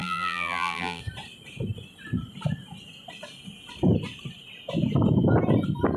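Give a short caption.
Passenger train running, heard from an open carriage door: an uneven, knocking clatter of the wheels and carriage.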